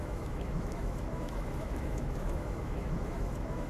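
Steady background noise of a small eatery, with a few faint light clicks scattered through it.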